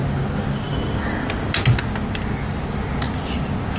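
Folded paper origami tumbling toy handled and flipped over on a tabletop: light paper taps and rustles, with one sharper tap a little under two seconds in.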